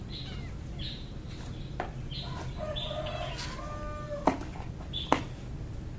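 Small birds chirp again and again in the background, and a fowl gives a drawn-out call about two and a half to three and a half seconds in. Two sharp knocks, the loudest sounds, come just under a second apart near the middle.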